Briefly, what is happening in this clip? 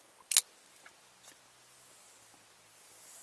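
Protective plastic film being peeled off a Cobra CB radio's display.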